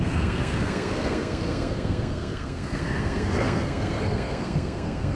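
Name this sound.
ocean waves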